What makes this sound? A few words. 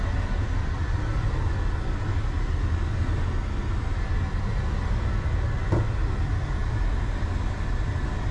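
tap water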